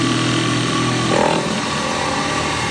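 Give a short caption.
CNC metal spinning machine running, its spindle turning a steel workpiece on the mandrel with a steady mechanical whir.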